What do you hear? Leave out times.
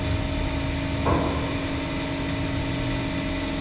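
City street ambience: a low traffic rumble that swells and fades under a steady mechanical hum.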